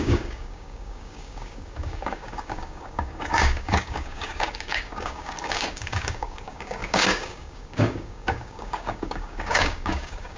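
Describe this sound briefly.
Trading-card packaging being handled and opened by hand: irregular crinkling and rustling of wrappers with sharp clicks and knocks of cardboard and packs being set down.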